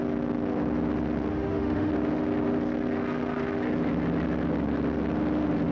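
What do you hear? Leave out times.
SS Leviathan's ship whistle sounding one long, steady blast of several pitches at once.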